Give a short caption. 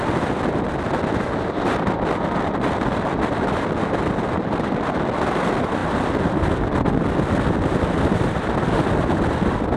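Wind buffeting the microphone held out of a moving passenger train, over the train's steady running noise on the track. Loud and unbroken.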